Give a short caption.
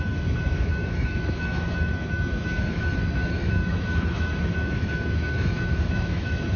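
Freight train rolling past a grade crossing: a steady, loud rumble of railcar wheels on the rails. Above it, a steady high tone from the crossing's warning bell.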